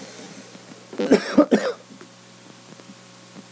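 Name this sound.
cough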